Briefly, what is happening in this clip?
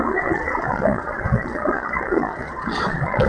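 Malachite DSP software-defined receiver in USB mode on the 28 MHz band, putting out band noise.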